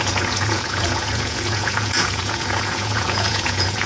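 Fish curry sauce simmering and bubbling steadily in a pan on a gas stove, with one sharp tap about two seconds in.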